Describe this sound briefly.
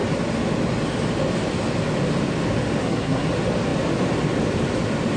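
Interior of an R160 subway car running between stations: a steady rumble of wheels and car.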